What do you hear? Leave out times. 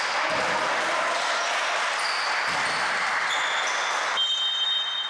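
A basketball bouncing on a wooden gym floor a few times, irregularly spaced.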